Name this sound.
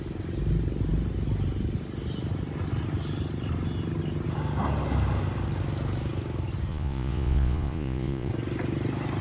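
ambience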